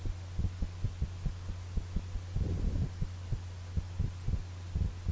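A steady low hum under soft, irregular low thumps, with a denser patch about two and a half seconds in, as hands brush beaten egg onto a brik pastry sheet and press its edges down on a wooden table.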